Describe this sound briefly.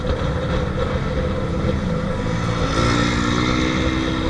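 Motorcycle on the move: the engine running with a steady low rush of wind and road noise.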